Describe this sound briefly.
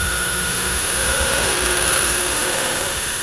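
Roban EC145 super-scale RC helicopter spooling up, lifting off and flying past low.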